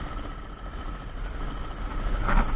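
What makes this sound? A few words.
boat motor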